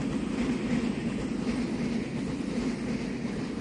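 Twelve-car EMU3000 electric multiple unit passing close by, a steady noise of its wheels and carriages running on the track.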